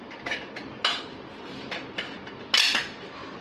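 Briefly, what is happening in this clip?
Irregular metallic clinks and knocks as rungs are pushed and tapped into the drilled holes of aluminium ladder rails and the frame is handled.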